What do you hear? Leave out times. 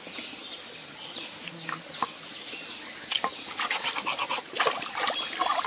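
A knife chopping and scraping a fish on a wooden board.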